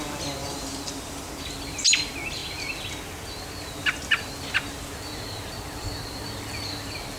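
Outdoor ambience with birds calling: one sharp high call a little over a second in and a few short chirps around the middle, over a faint steady background.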